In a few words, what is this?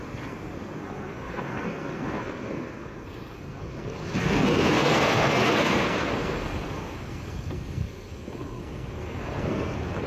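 sea waves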